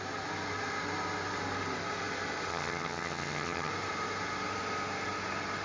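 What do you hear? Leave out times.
Kubota DC-70 crawler combine harvester's diesel engine running loud and steady.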